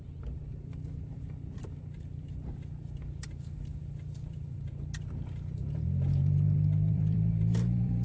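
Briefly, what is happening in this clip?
Car driving, heard from inside the cabin.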